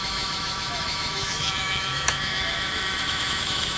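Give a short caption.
Small handheld rotary tool running at high speed, its white grinding bit sanding the inside edge of a plastic SIM card adapter frame.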